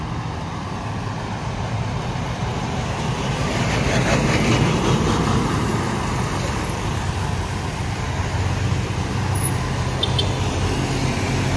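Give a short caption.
Heavy diesel trucks on a hill climb.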